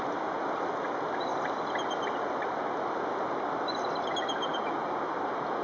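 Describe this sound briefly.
Steady rush of a fast-flowing river.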